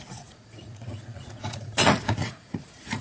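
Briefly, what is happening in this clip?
Irregular small clicks, taps and rattles of circuit boards and a plastic timing-light housing being handled and fitted together, with a few louder knocks.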